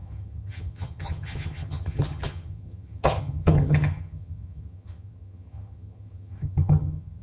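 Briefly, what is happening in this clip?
Household objects being handled: irregular knocks and thuds as things are picked up and set down, with rustling and scraping in between and a faint steady hum underneath.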